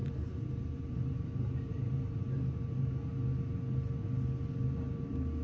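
Steady low rumble and hum of a standing electric commuter train's onboard equipment heard from inside the carriage, with a couple of steady whining tones over the drone.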